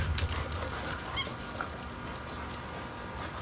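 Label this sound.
squeaky toy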